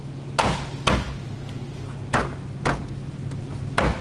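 Hand smacks on a truck's chrome grille, four sharp knocks in two quick pairs, as its retaining clips snap into place.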